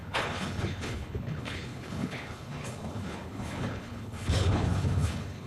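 A door or drawer being handled in a small room: a light click, then a louder thud about four and a half seconds in.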